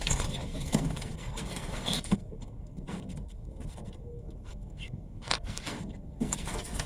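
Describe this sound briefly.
Aviary ambience: a few brief, high chirps from small cage birds over a low background rumble, with scattered short clicks and taps.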